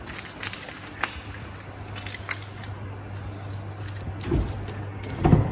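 Handling noise from a handheld camera moving around: small clicks and rustles over a steady low hum, with two soft low thumps about a second apart near the end.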